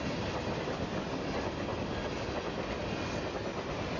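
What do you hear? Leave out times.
A string of empty covered grain hopper cars rolling past at speed: steel wheels on rail making a steady rumble and clatter.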